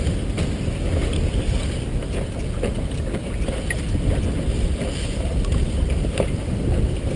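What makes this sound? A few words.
wind noise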